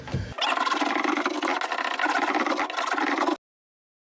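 Hand roller run over sound-deadening mat stuck to the sheet-metal cargo floor, pressing it down: a rough, crackling scrape, which stops abruptly near the end.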